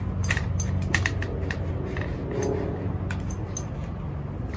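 Scattered light clicks and taps from handling an e-bike seat post, over a steady low hum.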